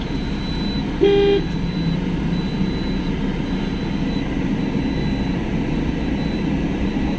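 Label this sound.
car horn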